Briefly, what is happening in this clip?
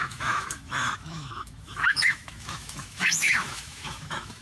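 Macaques screaming in a fight.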